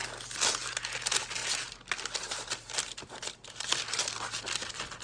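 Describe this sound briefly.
Sheet of thin paper rustling and crinkling as hands rub it down on a wet acrylic-painted canvas and lift it off for a monoprint.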